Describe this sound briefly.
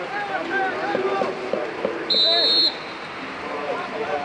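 Players and coaches shouting across an open football pitch.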